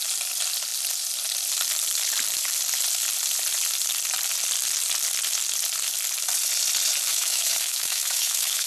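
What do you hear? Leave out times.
Tofu strips frying in hot olive oil in a steel pan.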